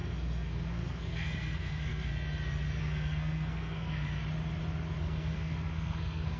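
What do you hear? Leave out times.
Small engine of a riding rice transplanter running.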